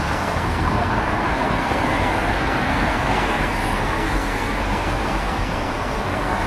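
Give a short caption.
Steady street traffic noise: cars and buses passing on a rain-wet road, an even hiss with no single event standing out.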